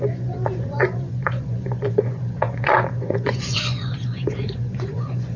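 A child whispering and making short mouth clicks and smacks into a toy microphone, over a steady low electrical hum. The loudest click comes about two and a half seconds in, and there is a soft breathy whisper about three and a half seconds in.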